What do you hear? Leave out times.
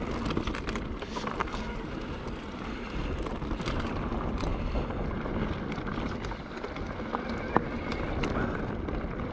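Mountain bike riding down a rough forest trail: tyres rolling over gravel with a steady low rumble, and the bike clicking and rattling over bumps all the way.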